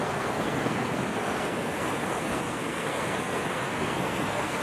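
Pacific Ocean surf breaking and washing up a sandy beach: a loud, steady rush of waves.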